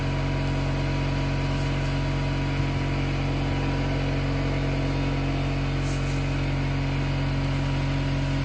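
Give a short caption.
Airbrush air compressor running steadily, a loud even motor hum with hiss over it, supplying air while the airbrush sprays.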